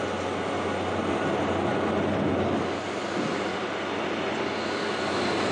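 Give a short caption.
A GWR High Speed Train's Mark 3 coaches passing at speed: a steady rush of steel wheels running on the rails.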